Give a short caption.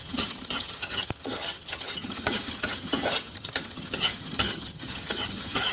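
Garlic cloves sizzling in hot oil in a steel wok while a metal spatula stirs and scrapes them, with many sharp clicks of the spatula against the pan.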